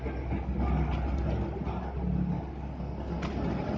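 A motor vehicle's engine idling, a steady low rumble under general outdoor background noise.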